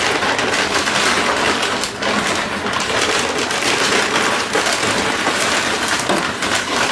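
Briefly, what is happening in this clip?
McDonald's paper takeaway bags and cardboard food boxes rustling and crinkling as they are unpacked and opened, with many small clicks and taps of packaging on a table.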